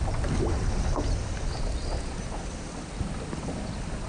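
Paddleboard paddling on calm lake water: a few short drips and small plops of water, over a low rumble of wind on the microphone that eases after the first second or so.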